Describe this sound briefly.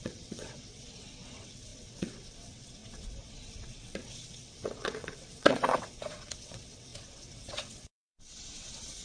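Oil sizzling steadily in a frying pan over a wood fire.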